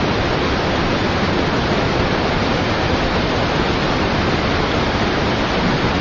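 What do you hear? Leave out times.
Steady rush of flowing river current, an even wash of water noise that holds at one level throughout.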